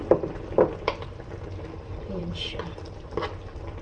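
A few sharp clinks of a metal utensil against a frying pan as a simmering bottle gourd (upo) and sardine stew is seasoned and stirred, over a steady bubbling hiss from the pan.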